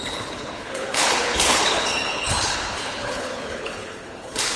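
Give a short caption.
Badminton court sounds in a sports hall: several sharp hits and thuds, and short high squeaks of shoes on the court floor, with voices echoing in the background.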